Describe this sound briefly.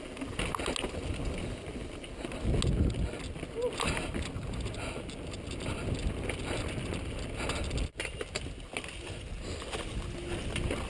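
Mountain bike riding fast down a rocky trail, heard from an action camera on the bike or rider: wind rumbling on the microphone with sharp clicks and rattles as the bike goes over rock.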